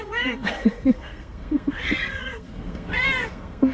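Calico cat meowing over and over: about four meows that rise and fall in pitch, two close together at the start and more about two and three seconds in, with short low chirps in between.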